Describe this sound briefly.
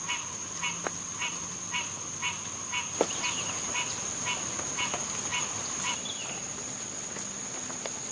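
Swamp insect chorus with a steady high-pitched whine and a lower steady hum, with a few sharp ticks.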